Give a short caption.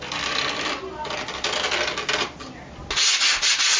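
Grip tape being put on a skateboard deck.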